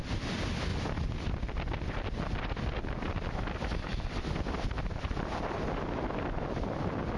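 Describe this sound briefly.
Heavy storm surf crashing and churning around pier pilings, with strong wind buffeting the microphone into a steady rumbling roar.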